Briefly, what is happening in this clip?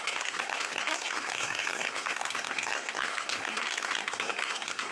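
Audience applauding steadily: dense clapping from many hands that keeps an even level without breaks.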